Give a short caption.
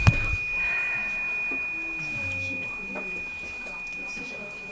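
A small metal hand bell rings one long, steady high tone that barely fades.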